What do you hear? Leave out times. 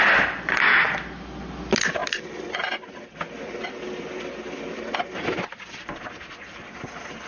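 Metal tongs clacking and scraping against a plate and a stainless steel container as pieces of potato pancake are lifted across.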